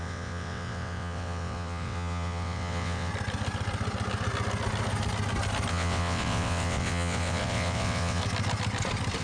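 A 4-inch scale Burrell steam traction engine running, its exhaust beats and motion clatter coming in a fast, even rhythm. The sound grows louder to a peak about six and a half seconds in, then eases.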